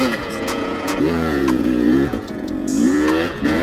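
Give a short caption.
Husqvarna TE300i dirt bike's two-stroke single-cylinder engine revving up and down under a rider on a trail.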